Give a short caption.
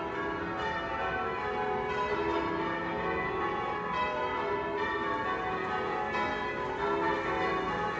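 Church tower bells being change-rung: a continuous run of overlapping bell strikes whose order keeps shifting, each note ringing on into the next.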